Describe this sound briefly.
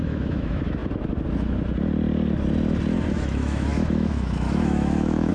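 Dirt bike engine under race riding, its pitch rising and falling again and again as the throttle is opened and shut.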